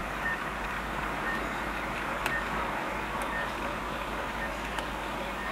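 Outdoor background of steady hiss, with a short high peep repeating about once a second and three sharp clicks, the loudest about two and a half seconds in.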